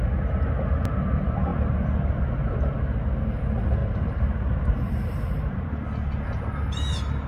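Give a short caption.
Steady low rumble of outdoor waterside ambience.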